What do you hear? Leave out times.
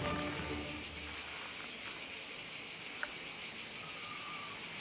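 Loud, steady, high-pitched chorus of summer insects, unbroken and dense, with a few low thumps and clicks of footsteps and handling.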